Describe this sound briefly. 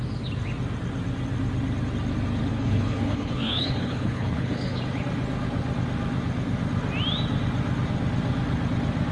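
Diesel locomotive engines approaching, a steady low hum growing steadily louder.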